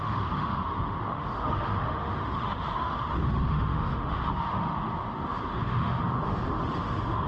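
Steady rushing noise of an ice hockey game, heard from a camera mounted in the goal net: skates on the ice and the goalie moving in the crease, with a low rumble about three seconds in.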